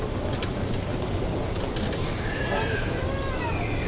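Footsteps clicking on a paved sidewalk at walking pace over a steady low city hum, with passers-by talking faintly in the second half.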